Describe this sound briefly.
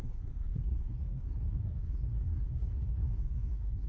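Volvo FH 460 truck's 13-litre six-cylinder diesel pulling the truck along the road, a steady low engine and road rumble heard from inside the cab.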